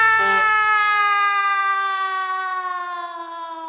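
A girl's long, unbroken scream that slowly falls in pitch and fades away as she drops down a chute.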